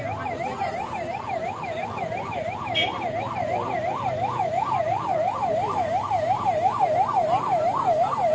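An emergency-vehicle siren warbling rapidly up and down, about three sweeps a second, growing a little louder in the second half, over the low murmur of a crowd.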